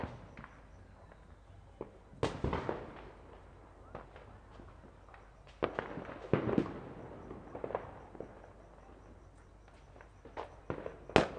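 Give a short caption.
Fireworks and firecrackers going off at irregular intervals.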